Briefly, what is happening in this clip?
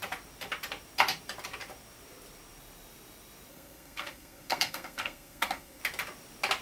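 Typing on an original Commodore 64 keyboard.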